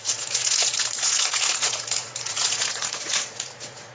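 Plastic wrapper of a trading-card pack being torn open and crumpled by hand, a dense crinkling that dies down near the end.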